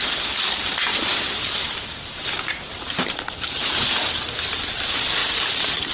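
Leaves and twigs rustling and crackling as a long bamboo picking pole is pushed up through a tree's foliage, with several sharp snaps of twigs along the way.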